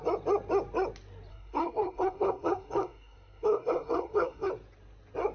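Dog barking in quick runs of about five barks a second, four runs with short pauses between them.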